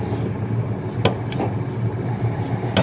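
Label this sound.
Geiger counter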